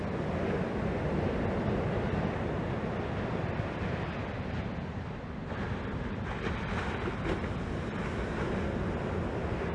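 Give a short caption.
Surf breaking on a sandy beach: a steady wash that swells and ebbs, with wind noise on the microphone underneath.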